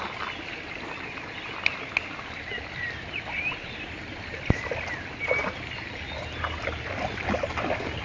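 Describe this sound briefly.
Shallow creek trickling over stones, with a dog's legs splashing in the water now and then as it wades about.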